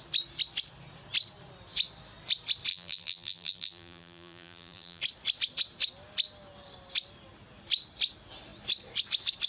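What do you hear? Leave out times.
Female brown-throated sunbird calling in repeated bursts of rapid, sharp, high chips.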